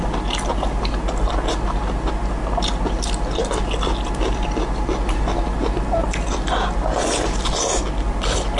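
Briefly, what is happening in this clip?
Close-up chewing and lip-smacking of soft, sauce-coated lamb offal (brain and tripe), with wet squelches as gloved hands tear the pieces apart. Several louder wet clusters stand out among the steady run of small smacks.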